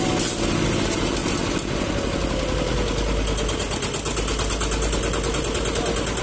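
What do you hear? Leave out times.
Kubota ER-series single-cylinder diesel on a ZK6 walking tractor idling just after a hand-crank start, throttled back down.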